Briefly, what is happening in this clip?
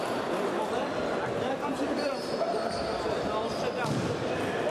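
Futsal being played in a reverberant sports hall: indistinct voices of players and spectators.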